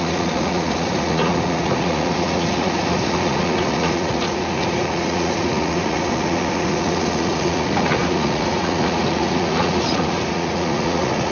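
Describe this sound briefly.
Hitachi Zaxis 210F hydraulic excavator's diesel engine running steadily under working load as it digs and swings, with a steady whine over the rumble and a few light clanks.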